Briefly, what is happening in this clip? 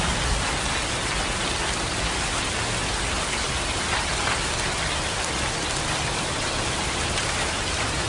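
Steady rain falling.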